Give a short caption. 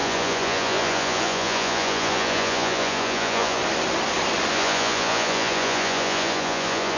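Steady rush of wind and water on the bay, with a faint low hum underneath.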